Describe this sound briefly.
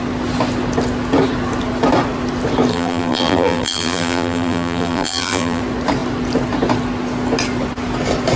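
A utensil clinks, knocks and scrapes against a steel bowl as raw prawns are mixed with spices.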